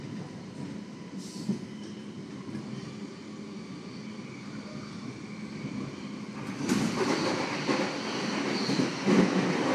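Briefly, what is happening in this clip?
Cabin of a Sydney CityRail electric suburban train running at speed: steady rumble of wheels on the rails.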